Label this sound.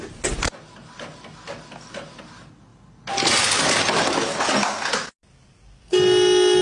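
car horn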